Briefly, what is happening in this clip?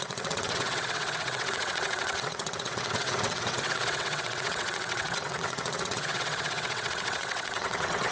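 Enjomor 6cc hit-and-miss model gasoline engine running with a rapid, steady mechanical clatter.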